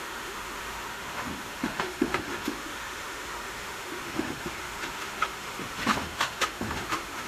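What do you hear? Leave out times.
Steady hiss of water running through a hose into a van's water tank.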